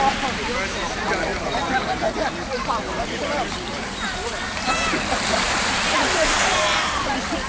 Sound of the waves, At the beach, Tourist
Zoom H6 MS+ Rode NT4
Suao Township, Yilan County, Taiwan